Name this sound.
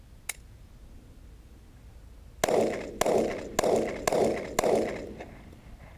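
pistol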